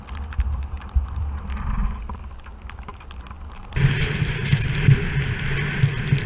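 Skis sliding and scraping over snow, with scattered clicks and crackles. About two-thirds of the way through, the sound changes abruptly to a louder, brighter rush of wind and snow hiss on the GoPro.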